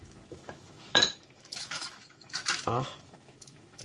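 Kitchen utensils being handled: a sharp ringing clink about a second in, then two rougher clatters.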